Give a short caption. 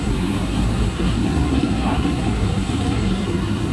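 Cabin sound of a Boeing 737-800 with CFM56-7B engines landing, heard from a window seat by the engine: a steady engine and airflow rush with a high engine whine that falls in pitch.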